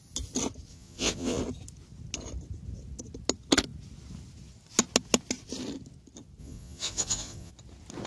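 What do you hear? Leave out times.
Irregular metallic clicks, taps and scrapes of small cast lead coins being worked at, stuck fast in improvised molds made from speaker parts.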